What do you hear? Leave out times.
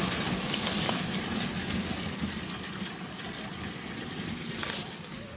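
7¼-inch gauge miniature train running along the track, its locomotive's motor running steadily as it moves off and away.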